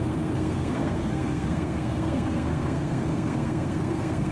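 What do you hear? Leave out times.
New Holland E385 crawler excavator's diesel engine running steadily under working load while it digs, with a faint repeating high beep through much of it.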